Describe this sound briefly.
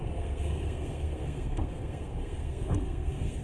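Passenger train running at speed, heard from inside the carriage: a steady rumble of the wheels on the rails.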